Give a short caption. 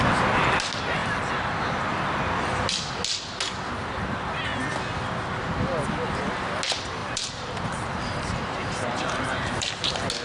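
Practice longswords clashing in a sparring bout.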